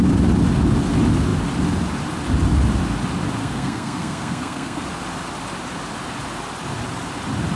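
Thunder rumbling over steady heavy rain. A loud low rumble breaks at the start, swells again about two and a half seconds in, then dies away under the even hiss of the rain.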